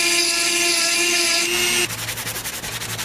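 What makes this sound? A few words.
file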